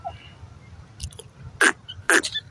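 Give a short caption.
Grey francolin calling: faint scattered chirps.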